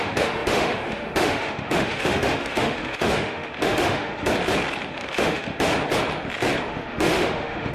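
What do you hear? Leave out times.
Stealth Fireworks 'Blitzkrieg' multi-shot firework cake firing.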